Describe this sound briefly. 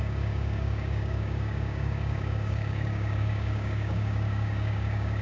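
Kubota RTV utility vehicle's engine idling steadily.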